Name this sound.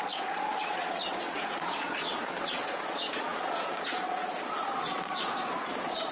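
bird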